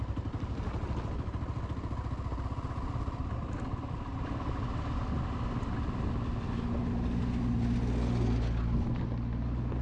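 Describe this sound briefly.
Small-displacement motorcycle engine running steadily while riding.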